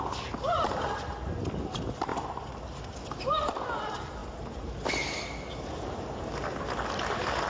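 Tennis rally: racket strikes on the ball every second or so, several followed by a short grunt from the player. After about five seconds the strikes stop and a steadier spread of crowd noise follows.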